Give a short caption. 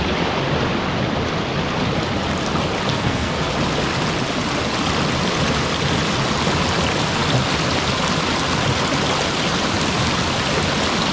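Running water of a stream, a steady rushing.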